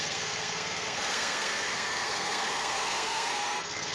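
Small pull-start gasoline engine of a homemade wood splitter running loudly and steadily. It picks up slightly about a second in and dips briefly near the end.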